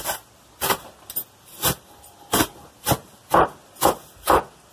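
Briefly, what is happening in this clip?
Kitchen knife chopping a red onion on a wooden cutting board.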